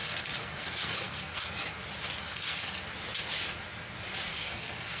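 Soft, irregular rustling and rubbing of a paper tissue wiped over a wood-mounted rubber stamp, cleaning StazOn ink off it.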